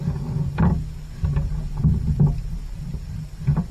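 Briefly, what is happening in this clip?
Wind buffeting the microphone in gusts, a deep rumble with sharp knocks.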